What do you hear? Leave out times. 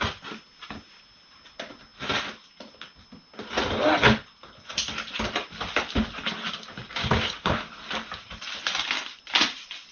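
Cardboard packaging being pulled open and handled.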